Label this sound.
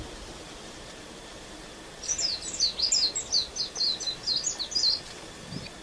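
white-eye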